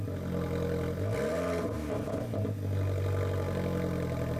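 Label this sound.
car engine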